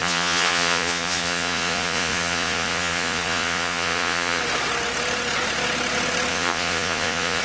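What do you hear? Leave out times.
Heavy machinery's diesel engine running steadily, with a steady mid-pitched tone over a low engine hum.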